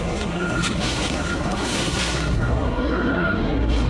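A vehicle warning beeper giving short beeps of one steady pitch at irregular spacing, over a low mechanical rumble that grows louder in the second half.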